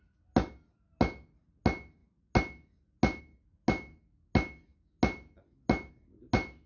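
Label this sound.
hammer on anvil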